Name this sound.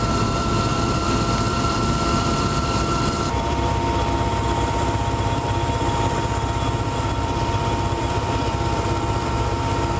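aircraft engine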